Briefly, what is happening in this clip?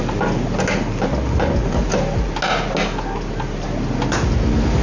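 Screwdriver turning a screw into a microwave oven's sheet-metal casing.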